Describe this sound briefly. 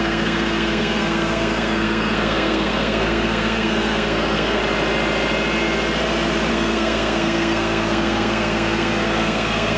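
A steady mechanical hum from an engine or motor running at an even speed, with several held tones at different pitches and no change in loudness.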